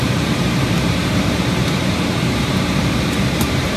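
Steady low hum and rumble of background noise inside a parked car's cabin, even in level throughout.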